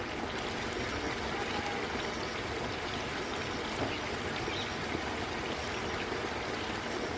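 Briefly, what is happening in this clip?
Steady, even rushing noise, like flowing water, with no distinct events.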